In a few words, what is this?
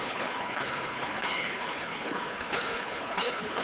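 passenger train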